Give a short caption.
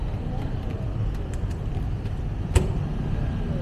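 Steady low rumble of street traffic.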